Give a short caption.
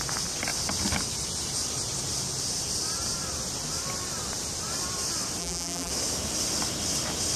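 A steady, high-pitched chorus of summer cicadas.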